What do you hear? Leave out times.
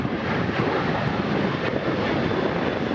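Jet engines of a KLM Boeing 737 at climb thrust just after takeoff.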